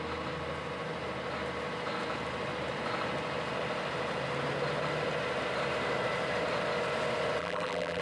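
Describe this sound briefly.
John Deere 8RX 370 four-track tractor driving over gravel: its diesel engine running steadily, with its rubber tracks rolling on the gravel.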